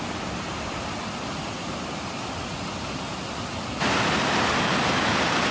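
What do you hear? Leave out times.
Rushing mountain stream tumbling over rocks, a steady rush of water.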